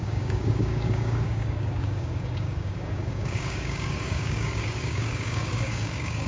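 Low rumble of wind on the microphone and tyre noise on tarmac while riding a bicycle, with a brighter hiss coming in about three seconds in.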